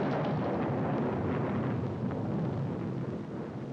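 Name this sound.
film soundtrack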